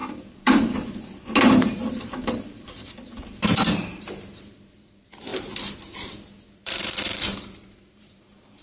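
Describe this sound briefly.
Screws being taken out of the IPS inverter's casing.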